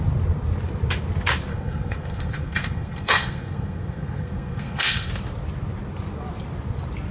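Sharp single cracks of military honor guard drill (rifle handling and heel clicks) during a guard inspection: a few lighter clicks, then two loud cracks about a second and a half apart in the middle.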